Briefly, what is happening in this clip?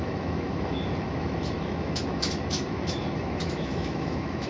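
Inside a HOT7000-series diesel express railcar under way: steady running noise of the engine and wheels on the rails.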